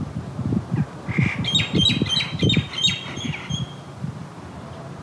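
A bird gives a quick series of about six high chirps lasting about two seconds, starting around one and a half seconds in. Under the first half runs a rumble of irregular low thumps.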